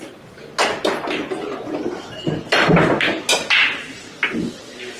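Pool balls clicking sharply as the rolling cue ball hits an object ball, which is then pocketed. A series of louder knocks and thuds follows about two and a half to three and a half seconds in.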